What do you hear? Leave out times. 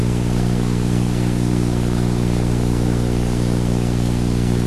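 A steady, unchanging low hum with an even hiss over it.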